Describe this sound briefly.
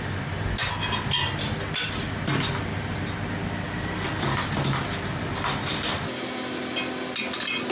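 Small steel hardware (a bolt, nut and pin) clinking and tapping as it is handled with gloved hands, in scattered sharp clicks and short clusters of them, over a steady hum.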